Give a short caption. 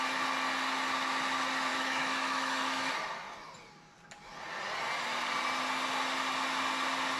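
Electric heat gun running: a steady blowing rush with a low motor hum, shrinking heat-shrink tubing over a glued paracord joint.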